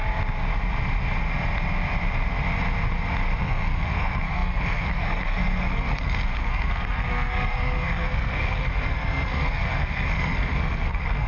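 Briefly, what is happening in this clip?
Heavy wind buffeting and road roar at a front-bumper microphone on a Subaru WRX STi at track speed.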